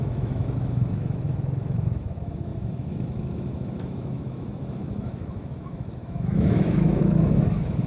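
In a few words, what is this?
motorcycle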